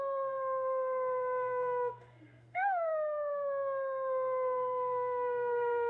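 A person howling like a dog to set basset hound puppies howling: two long howls, each jumping up in pitch and then sliding slowly down, held for about three seconds with a short pause between.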